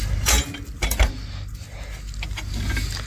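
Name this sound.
knocks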